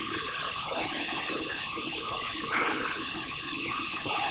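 Steady rushing whoosh of a twin-engine widebody airliner's jet engines at idle thrust as it taxis, with a brief louder swell a little after halfway.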